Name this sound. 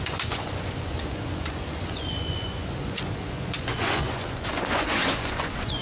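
tent poles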